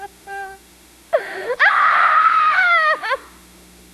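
A woman's high, breathy vocal cry: a brief call, then a rising squeal that is held for about two seconds, slowly falling in pitch, and breaks off near the three-and-a-half-second mark.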